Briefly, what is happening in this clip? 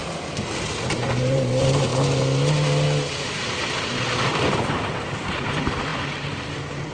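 Fiat Punto rally car's engine revving hard on a stage run, its note rising and falling as the driver works the throttle and gears.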